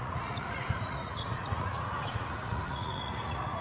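Echoing din of a large indoor volleyball tournament hall: many voices mixed with frequent ball hits and bounces from numerous courts, and a few short high squeaks.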